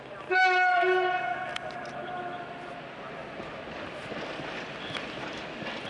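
Air horn of a PKP EP07 electric locomotive sounding one short blast about half a second in, its tone trailing away over the next couple of seconds, followed by the rumble of the approaching train on the rails.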